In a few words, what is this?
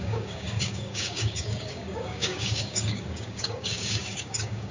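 vegetable peeler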